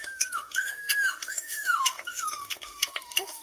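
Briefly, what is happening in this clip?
A puppy lapping milk from a bowl: a quick, irregular run of wet clicking laps.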